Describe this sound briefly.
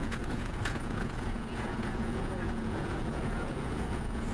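Moving city bus heard from a passenger seat: a loud, steady low rumble of engine and road noise with a constant hum, broken by a couple of brief rattles.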